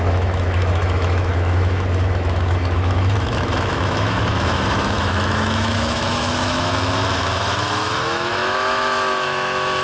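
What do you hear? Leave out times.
Modified two-wheel-drive Chevrolet pull truck's engine at full throttle, dragging a weight-transfer sled down a dirt track. A loud low drone comes first.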